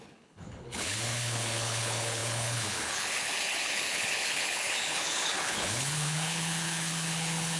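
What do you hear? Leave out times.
Mirka electric random orbital sander sanding a pine board with an 80-grit mesh disc.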